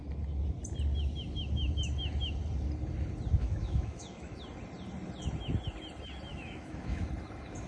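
A songbird singing two quick runs of short, down-slurred whistled notes, about five notes a second, over a low rumble.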